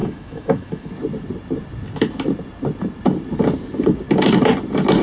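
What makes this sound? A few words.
mower parts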